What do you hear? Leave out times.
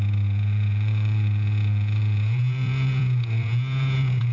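Small engine running steadily close up.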